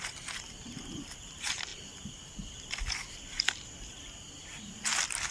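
Dry straw and stalks crackling and crunching in several short bursts, the loudest near the end, over a steady high insect drone.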